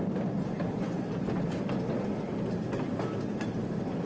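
Small excursion train rolling along the track, heard from aboard an open passenger car: a steady rumble of wheels on rail with irregular sharp clicks as the wheels pass over rail joints.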